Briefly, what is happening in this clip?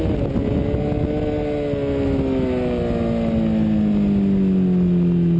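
BMW S1000RR inline-four superstock race engine at racing revs, heard close up from the bike.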